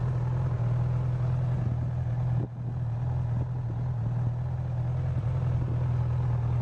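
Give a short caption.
Honda CB1000R's inline-four engine idling steadily.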